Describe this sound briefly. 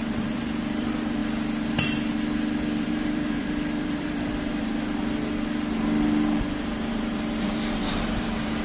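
Steady hum of running machinery.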